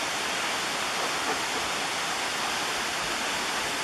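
A creek rushing steadily: an even hiss of flowing water with no breaks.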